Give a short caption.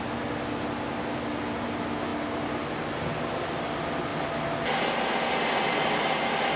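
Steady mechanical hum of running machinery with a few held tones.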